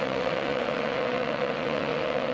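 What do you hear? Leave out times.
Class 91 electric locomotive moving off with its train, a steady electric hum as the locomotive and its coaches roll past.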